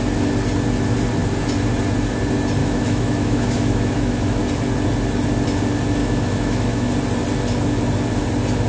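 Steady machine hum in a room, like a fan or air conditioner running, with a few faint ticks.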